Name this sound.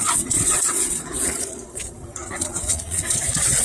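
dog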